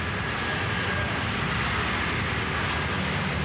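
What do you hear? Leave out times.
Steady road traffic noise, a constant hum of passing vehicles with no sudden events.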